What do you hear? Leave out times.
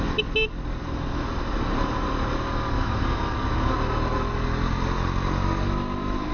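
2022 KTM RC 200's single-cylinder engine running steadily under light throttle.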